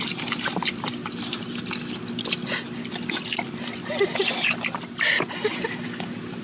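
A thin stream of water trickling and splashing into a plastic water-table basin, with many small splashes and drips throughout and a steady low hum underneath.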